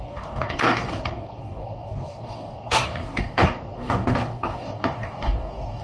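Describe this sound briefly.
Metal clunks and clicks as a motorcycle's rear wheel axle is worked by hand into the hub and swingarm.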